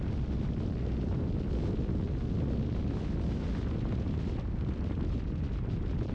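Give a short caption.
Loud, steady low rumble of wind buffeting the microphone.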